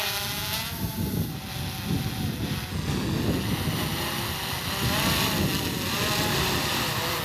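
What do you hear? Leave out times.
DJI Phantom 4 Pro quadcopter's propellers and motors buzzing in flight, a whine whose pitch wavers up and down as the motors change speed, over a low rumble.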